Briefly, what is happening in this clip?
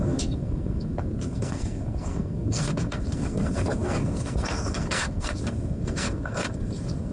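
Plastic VHS tape cases being handled and shifted on shelves.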